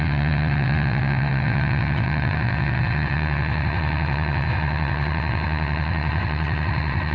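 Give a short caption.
A boat's engine running steadily at low speed, a continuous low drone whose note shifts slightly a few times.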